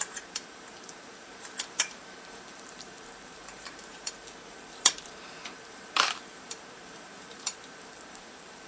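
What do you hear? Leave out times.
Clear slime packed with foam beads being squeezed and stretched by hand, giving scattered small clicks and pops.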